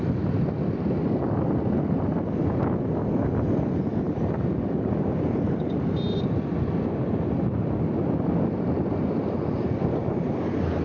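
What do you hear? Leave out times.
Steady wind rush on the microphone of a moving motorbike, mixed with the bike's running and road noise.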